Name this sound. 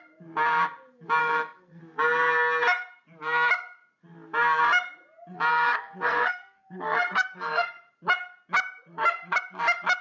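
goose call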